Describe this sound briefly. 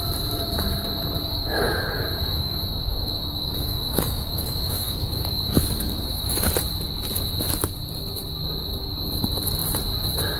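Steady, high-pitched chorus of insects in woodland, with scattered light crunches and rustles of footsteps through dry leaf litter and camera handling.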